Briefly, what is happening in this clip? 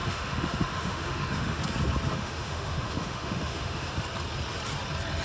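Kubota L3350 tractor's diesel engine idling steadily.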